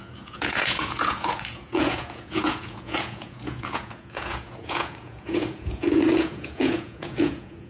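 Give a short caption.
Close-up biting and chewing of a dry chunk of black edible clay.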